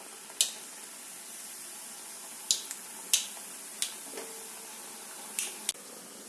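Maida papdi dough rounds deep-frying in hot oil in a kadhai: a steady sizzle with sharp crackles scattered through it.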